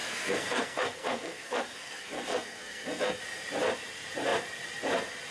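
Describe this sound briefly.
Narrow-gauge steam locomotive hissing steam.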